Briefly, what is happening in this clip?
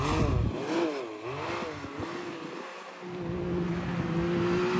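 Can-Am Maverick X3 side-by-side's three-cylinder engine revving up and down again and again as the machine slides and spins through snow.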